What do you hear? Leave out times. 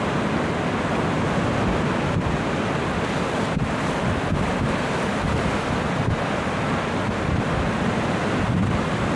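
Rough sea surf breaking and washing onto a rocky shore in strong wind: a steady rush of noise.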